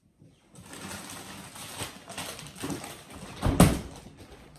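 Lettuce being handled for a salad: rustling and crinkling, with one loud knock about three and a half seconds in.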